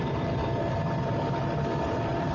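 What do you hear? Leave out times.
Helicopter turbine engines and rotor running loud and steady, a constant high whine over a dense low rumble.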